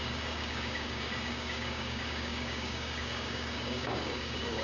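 Metal lathe driven by a converted brushed DC motor, running with a steady hum, and a single sharp knock about four seconds in.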